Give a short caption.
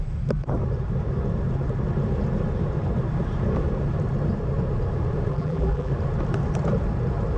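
Steady low rumble of wind buffeting the microphone and road noise while riding a road bicycle, with a few faint clicks.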